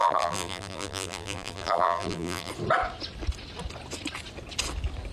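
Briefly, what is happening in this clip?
A dog barking now and then, about six single barks spaced irregularly.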